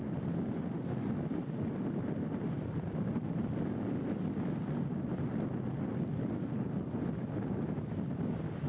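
Strong force-6 onshore wind buffeting the microphone in a steady, dense low noise, with rough surf breaking on the shore beneath it.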